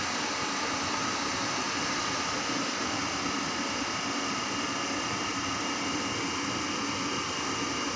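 Steady whir of an EP20 electric locomotive's cooling blowers and power equipment, a fan-like hiss with several steady tones running through it.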